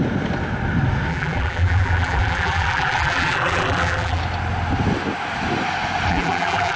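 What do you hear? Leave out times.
Race-convoy motor vehicles driving past one after another, cars and a race motorcycle.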